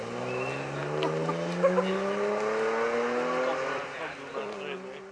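Rally car engine accelerating away, its pitch rising steadily for about four seconds, then dropping with a gear change and fading as the car moves off. A single sharp crack about one and a half seconds in.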